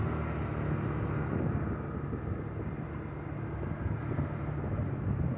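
Vehicle driving along a paved road: a steady low engine hum with road noise.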